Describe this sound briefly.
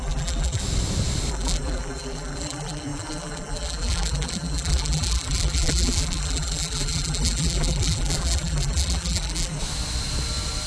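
Syma X8W quadcopter's motors and propellers whining steadily, heard from the camera carried on the drone, with wind buffeting the microphone in gusts.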